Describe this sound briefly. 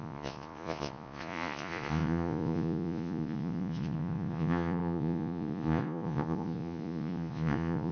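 Audi R8 engine revved repeatedly while the car stands still.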